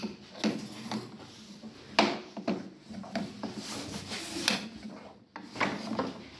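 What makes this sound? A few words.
wooden knocks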